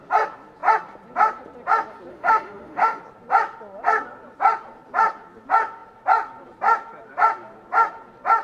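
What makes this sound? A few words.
dog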